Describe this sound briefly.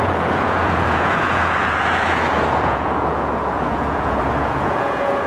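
Steady road traffic noise.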